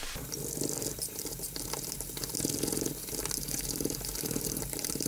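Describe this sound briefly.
Fork stirring egg and flour into a thick dumpling batter in a ceramic bowl.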